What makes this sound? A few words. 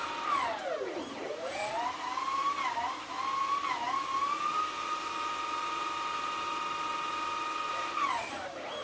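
lathe spindle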